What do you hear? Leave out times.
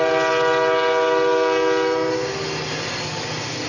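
Freight train led by EMD diesel locomotives sounding its horn for a grade crossing in the standard long-long-short-long pattern, over a steady low engine rumble that grows louder as it approaches.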